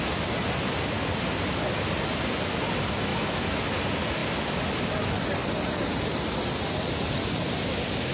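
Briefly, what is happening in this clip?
Tall waterfall plunging onto rocks: a steady, unbroken rush of falling water.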